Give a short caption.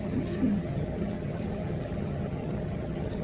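Steady in-cabin drone of a car idling with its air conditioning running.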